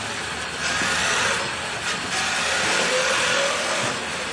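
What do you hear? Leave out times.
Small electric RC car's motor whining, its pitch rising and falling as it speeds up and slows down, with tyre hiss on the floor.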